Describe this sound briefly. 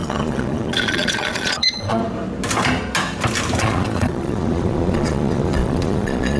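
Kitchen handling sounds: a run of sharp clicks, knocks and rustles as groceries and a cloth tote bag are handled on a counter.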